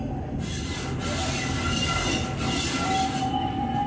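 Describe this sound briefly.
Passenger cars of a narrow-gauge steam train rolling on the rails: a steady low rumble of wheels on track with a thin, steady wheel squeal.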